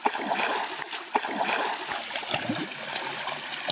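Shallow forest stream running over a rocky ledge in a small cascade, with irregular splashes, more frequent in the first half.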